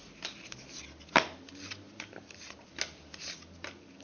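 Glossy trading cards being flipped and slid against one another by hand: a string of short swishes and taps, with one sharper snap about one and a half seconds in.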